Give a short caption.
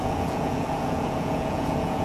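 Steady mechanical hum of a running household appliance, holding a few fixed tones.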